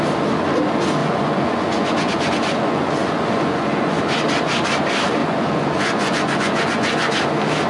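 Cloth rag rubbing over a freshly de-rusted metal rotary-table handle in quick repeated wiping strokes, busiest in the second half, over a steady background hum.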